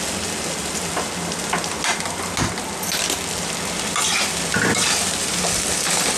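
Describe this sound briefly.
Diced potatoes sizzling as they stir-fry in oil in a kadhai, with a metal spatula scraping and tapping against the pan.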